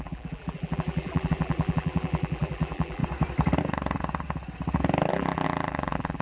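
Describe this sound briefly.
Yamaha Mio i 125 scooter's single-cylinder four-stroke engine running through an Organ Sport V3 'chicken pipe' aftermarket exhaust freshly repacked with new fiber matting, idling with repeated short throttle blips that are kept well short of full revs.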